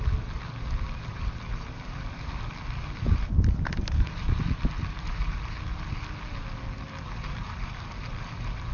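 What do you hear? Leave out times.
Wind buffeting the microphone in uneven gusts, a low rumble over a faint steady hiss.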